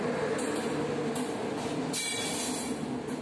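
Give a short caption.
Passenger coaches of a departing Indian Railways express train rolling past close by: a steady rumble and hum, wheels clattering over the rail joints, and repeated short high screeches.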